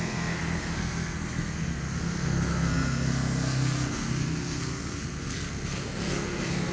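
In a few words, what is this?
engine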